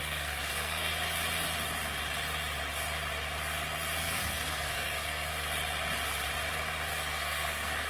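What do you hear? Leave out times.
Tigercat M726E mulcher's diesel engine running at steady high revs, with a loud rushing, grinding noise over it from the mulching head working brush.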